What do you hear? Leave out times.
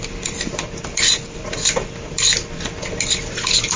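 Hand-held vegetable peeler scraping the skin off a raw potato in short, repeated strokes.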